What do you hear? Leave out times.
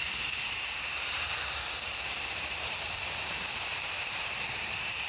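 Garden hose with a hose-end sprayer bottle spraying water and coil cleaner onto the aluminium fins of a Bryant outdoor air-conditioner condenser coil: a steady hiss of the jet spattering on the fins.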